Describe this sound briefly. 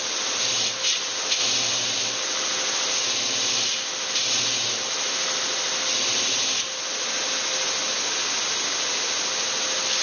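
TW90 2x72-inch belt grinder running with a loud, steady belt hiss.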